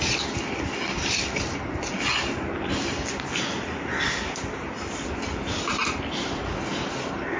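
Dishes and cutlery on a dining table, with scattered light clinks and knocks and one sharper knock about five and a half seconds in.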